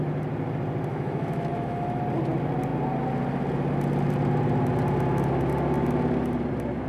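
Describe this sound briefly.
Hino Blue Ribbon Hybrid city bus under way, its engine running with a thin whine that rises slowly in pitch as the bus gathers speed.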